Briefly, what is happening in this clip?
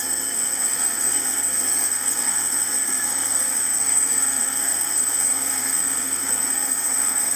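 Small metal lathe running, turning a flywheel's rim with a light 5-thou skim cut to clean off etched lines.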